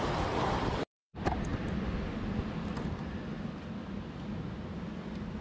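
Waves surging and washing over coastal rocks, a steady rushing noise. It cuts out for a moment about a second in, then comes back somewhat quieter.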